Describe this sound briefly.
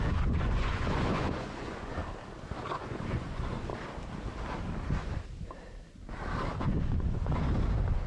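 Wind rushing over an action camera's microphone, with skis hissing and scraping through snow on a fast downhill ski run. The rushing surges and dips throughout.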